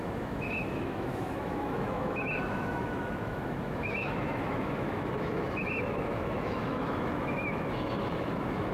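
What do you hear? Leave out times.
Steady machinery noise from a Sumitomo CT-15000 crawler crane slewing its upper body.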